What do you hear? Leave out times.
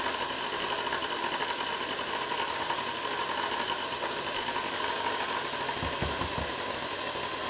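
Electric hand mixer running steadily, its beaters churning thick chocolate cake batter in a bowl.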